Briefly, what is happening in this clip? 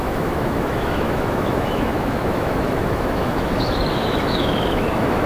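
Steady wind rushing through forest trees.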